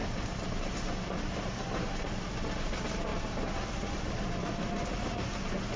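Steady low background hum with scattered faint clicks and taps, like room noise picked up by a desk microphone while a computer is worked by hand.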